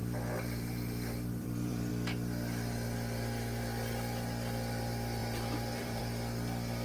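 Ryobi bench grinder running at full speed with a steady motor hum, as a small carbon-fouled turbo part held in pliers is brushed against its wire wheel to clean off the carbon.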